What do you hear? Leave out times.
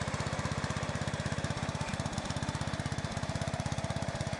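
Sears Suburban 12 garden tractor's Briggs & Stratton engine running steadily under load as it drags three spruce logs through mud.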